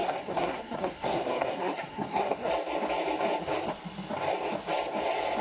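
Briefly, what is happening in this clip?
Espresso machine's steam wand frothing milk in a jug.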